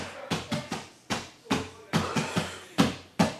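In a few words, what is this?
impacts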